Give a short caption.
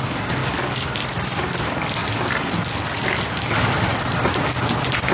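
Steady rain: a continuous hiss dotted with many small drop ticks.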